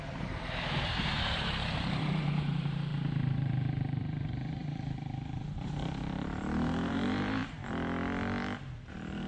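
Trial motorcycle engine running under throttle, revving up with a sharp rise in pitch about six and a half seconds in, then dropping off briefly twice near the end. A rushing hiss sits over it about a second in.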